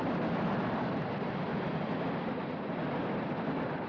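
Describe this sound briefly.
NSWGR 38 class 4-6-2 steam locomotive passing at speed with a passenger train: a steady rush of engine and rolling-train noise.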